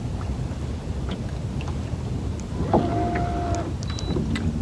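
Boat motor running low and faint while trolling, with scattered light ticks and a brief steady whine about two and a half seconds in.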